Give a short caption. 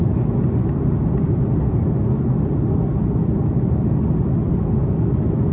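Airbus A330 jet airliner heard from inside the cabin: a steady, loud low rumble of the engines, unchanging throughout.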